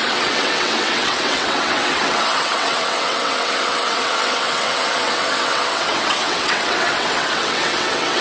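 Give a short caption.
Steady din of a garment factory floor where many industrial sewing machines are running.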